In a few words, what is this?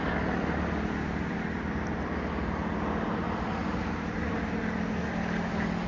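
aircraft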